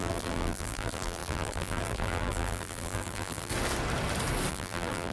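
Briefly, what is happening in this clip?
Clear plastic wrapping on packed bedsheets crinkling and rustling as the packs are handled and patted, with scattered sharp crackles.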